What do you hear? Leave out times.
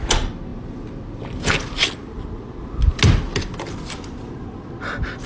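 A few short clusters of sharp clicks and knocks.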